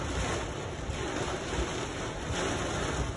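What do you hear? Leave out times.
Heavy rain falling on a car's roof and windshield, heard from inside the cabin as a steady, dense hiss.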